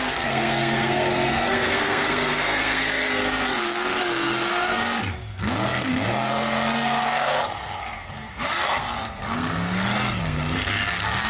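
Mud race truck engine revving hard, its pitch swooping down and climbing back up several times as the throttle is worked, with brief lulls about a third of the way in and just past halfway.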